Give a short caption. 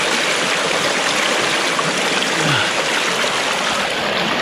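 Steady rush of flowing river water around a gold-prospecting sluice box, unbroken throughout.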